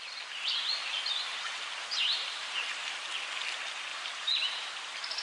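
Countryside ambience: scattered short bird chirps and a brief trill about five seconds in, over a steady even hiss.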